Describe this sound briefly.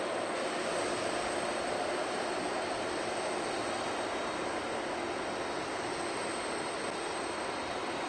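Boeing 767-300ER's jet engines running at low thrust while the airliner taxis.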